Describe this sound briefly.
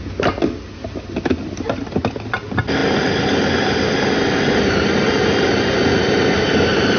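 A 650 W electric food chopper's motor grinding minced meat with spices.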